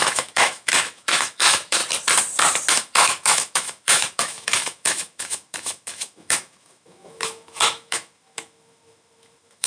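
Tarot cards being shuffled by hand: a quick run of crisp card slaps and clicks for about seven seconds, then a few scattered taps.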